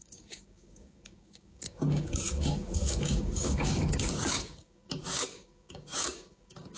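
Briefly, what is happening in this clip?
Steel scissors snipping and crunching through a thin, mesh-reinforced abrasive cut-off disc.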